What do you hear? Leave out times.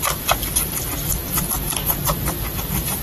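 Silkie guinea pig chewing a crisp lettuce leaf.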